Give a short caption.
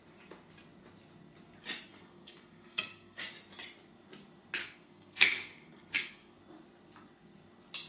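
Spoons and forks clinking and scraping against glass and ceramic plates and bowls during a meal, in irregular short knocks, a few of them sharper and louder, over a faint steady hum.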